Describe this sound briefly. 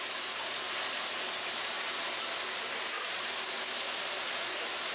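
Tomatoes and onions frying in oil in a black karahi over a gas burner, a steady sizzle under a constant mechanical hum.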